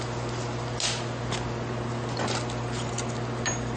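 Small clicks and handling noises from Nibbi race carburetor parts (the slide and top) being handled, with one sharp click about a second in, over a steady low background hum.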